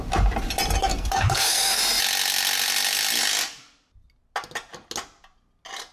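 Compact cordless power driver fastening a reservoir mounting bracket: a few short bursts, then a steady run of about two seconds that stops about three seconds in. Light clicks and knocks of parts being handled follow.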